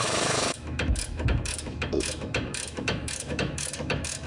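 Pneumatic air ratchet running in a short burst on a bolt, then a steady run of ratchet clicks, about five a second.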